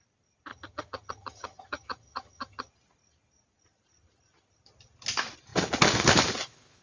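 Red junglefowl clucking in a quick series of short notes, then a loud rush of wing flapping from about five seconds in, with the clucking starting again near the end.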